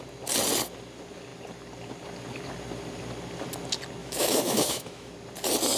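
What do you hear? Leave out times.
A person slurping ramen noodles off chopsticks: a string of about six short, loud slurps with quieter pauses between them.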